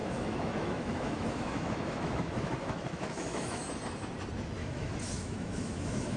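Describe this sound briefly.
Double-stack intermodal freight train of articulated well cars rolling past close by at speed: a steady loud rumble and clatter of wheels on the rails, with high-pitched wheel squeals that come and go.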